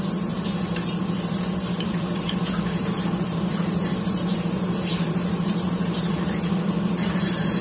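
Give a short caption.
Metal spoon stirring, scraping and clinking against a ceramic bowl of curry, with a few sharp clinks, over a steady hiss and low hum.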